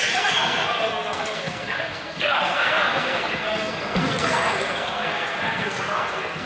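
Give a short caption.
Balls bouncing on the hard floor of a large sports hall, mixed with many players' overlapping shouts and calls as they play.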